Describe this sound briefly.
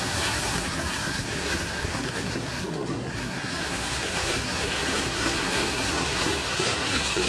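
A Norfolk Southern freight train's cars rolling past, steel wheels running on the rails in a steady, loud noise.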